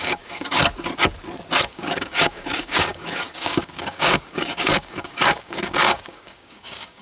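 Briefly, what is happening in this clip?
Bark being stripped from a log with a blade.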